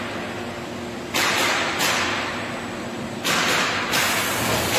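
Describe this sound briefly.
Robotic panel-line machinery humming steadily.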